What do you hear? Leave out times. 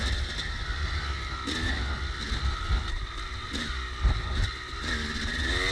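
Kawasaki KX250 two-stroke dirt bike engine revving up and down while being ridden, over a heavy rumble of wind on the microphone.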